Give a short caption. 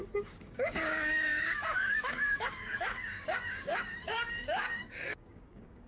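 A person's high, wavering vocalising.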